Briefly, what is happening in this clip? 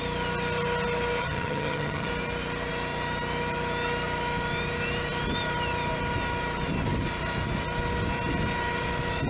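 An engine running steadily with a constant pitched hum.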